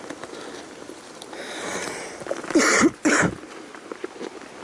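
A person coughing twice in quick succession, loudly, about three seconds in, after a softer noisy breath.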